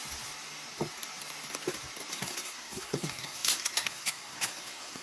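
Packaging being handled: foam packing inserts and a plastic-wrapped unit shifted in a cardboard box, with scattered soft knocks. A plastic bag crinkles briefly about four seconds in.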